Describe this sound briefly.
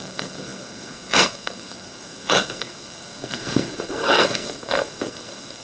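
Clear plastic tube case and its plastic sleeve being handled.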